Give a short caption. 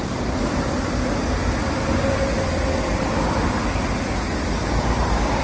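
Steady outdoor noise, like distant road traffic, with a low rumble underneath and no distinct events.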